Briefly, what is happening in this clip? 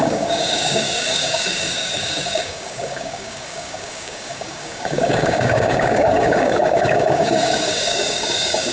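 Scuba diver's regulator breathing.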